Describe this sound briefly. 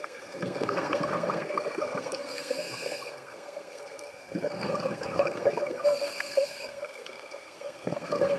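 Scuba diver breathing through a regulator, heard underwater: a short hiss on each inhale.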